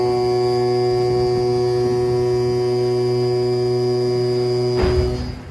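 Ship's horn sounding one long, steady, low blast to signal a cargo ship's side launch; it cuts off suddenly about five seconds in, leaving a rush of low noise.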